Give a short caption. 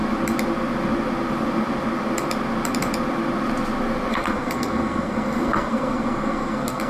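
Light, scattered clicks of a computer mouse and keyboard, a dozen or so.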